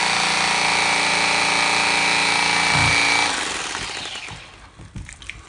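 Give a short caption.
Electric fillet knife running with a steady whine as it slices the skin off a northern pike fillet. It runs in three stretches.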